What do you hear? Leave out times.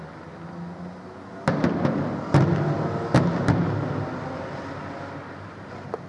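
Aerial firework shells bursting.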